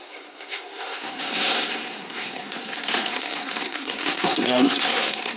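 Clear plastic bag of caustic soda (sodium hydroxide) flakes being handled, crinkling and rustling continuously from about a second in.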